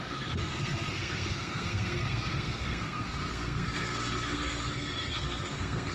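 Radio-controlled CN-235 scale model plane flying at a distance, its motors giving a faint steady whine, with wind rumbling and buffeting on the microphone.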